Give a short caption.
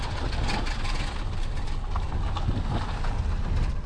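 Steady low rumble of road and wind noise heard from inside the cabin of a car driving at highway speed.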